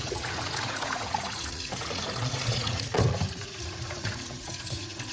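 Water running from a kitchen tap into a sink, a steady rush, with one knock a little past halfway.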